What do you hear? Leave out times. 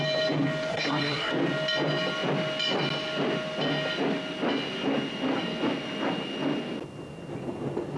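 Steam locomotive working.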